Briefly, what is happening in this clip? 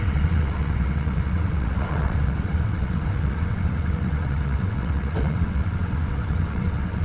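Hankyu 9300 series electric train running at a steady speed, heard from inside the passenger car: a steady rumble of wheels on rail under a steady motor whine, with a few brief knocks.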